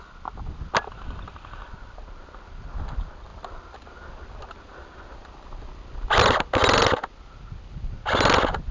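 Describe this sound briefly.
Airsoft guns firing on full auto in fast rattling bursts, mixed with a sharp click.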